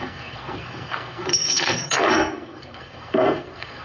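A short squeak, then a louder scraping knock a little past two seconds in and another shorter knock about a second later.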